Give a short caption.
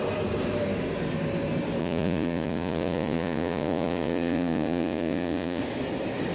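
Freight train hauled by an electric locomotive passing close by, its long string of covered wagons rumbling steadily on the rails.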